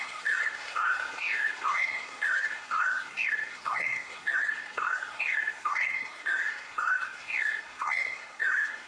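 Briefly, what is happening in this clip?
Female straw-headed bulbul (cucak rowo) singing a long, unbroken run of rich whistled notes.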